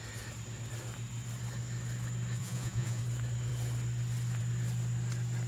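Outdoor summer ambience: a steady low hum with a thin, steady high insect whine above it, and faint soft steps on grass.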